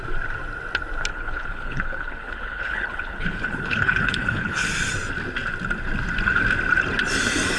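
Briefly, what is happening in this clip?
Underwater recording of a scuba diver breathing.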